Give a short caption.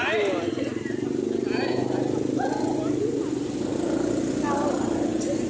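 Scattered voices of people talking and calling out.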